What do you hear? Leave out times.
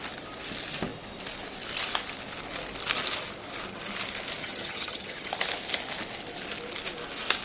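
Plastic courier mailer bag crinkling and rustling as it is handled and opened, with scattered sharp crackles.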